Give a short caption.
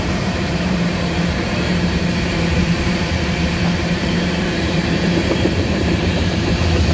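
Freight train with diesel locomotives and a long string of covered hopper cars passing close by: a steady, loud rumble of engines and wheels on the rails.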